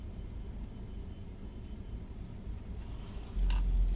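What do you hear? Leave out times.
Car engine running steadily, heard from inside the cabin.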